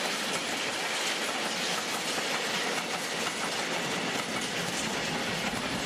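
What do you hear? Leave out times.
Freight train of railway tank wagons rolling steadily past, their wheels running on the rails in a continuous, even rolling noise.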